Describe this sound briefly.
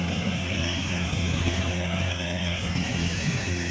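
Excavator's diesel engine running steadily at a constant speed.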